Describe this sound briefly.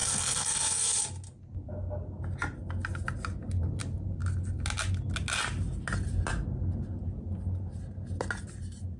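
Hands handling hollow plastic toys: scattered plastic clicks, taps and scrapes. Several louder stretches of rattling and rustling come in between.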